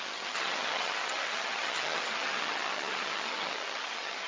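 Steady rushing noise of sea surf breaking on a rocky shore, a little louder from about half a second in.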